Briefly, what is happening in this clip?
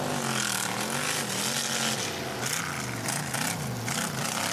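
Mud bog truck's engine revving hard as it plows through a mud pit, its pitch climbing and dropping again and again as the throttle is worked.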